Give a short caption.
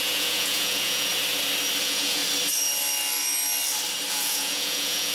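Table saw with a Freud Diablo 80-tooth non-ferrous blade starting up and running with a steady whine.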